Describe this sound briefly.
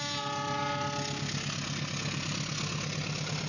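Diesel locomotive running under load as it hauls a long freight train of tank wagons, its engine beat loud and steady.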